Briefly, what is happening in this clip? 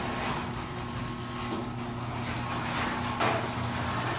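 Electric garage door opener running with a steady hum as the overhead door rolls open.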